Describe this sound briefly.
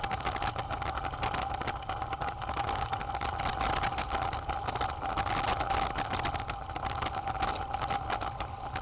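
Rough ride down a rocky dirt trail, heard from a mounted camera: a constant rumble with rattling knocks from the bumps, over a steady high whine.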